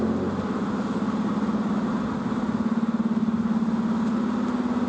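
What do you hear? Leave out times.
Fire trucks' diesel engines idling in an open firehouse bay, mixed with city street traffic.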